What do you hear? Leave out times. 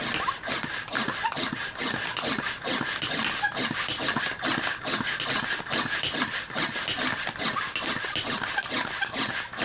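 Manual plastic hand air pump worked in a long run of quick, even strokes on a vacuum storage bag's one-way valve, drawing the air out of the bag as it compresses the clothes inside.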